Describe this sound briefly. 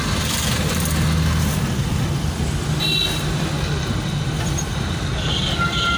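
Steady car engine and road noise heard from inside a moving car's cabin, with passing street traffic around it.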